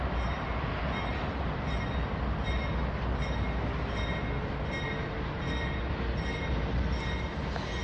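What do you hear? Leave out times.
Norfolk Southern diesel-electric freight locomotive rumbling slowly past at the head of a mixed freight train, its locomotive bell ringing steadily over the engine.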